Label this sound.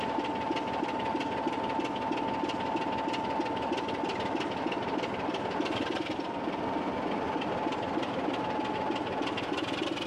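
diesel locomotive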